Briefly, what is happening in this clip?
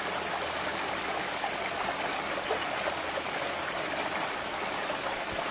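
Small rocky stream running steadily, water trickling and splashing over stones.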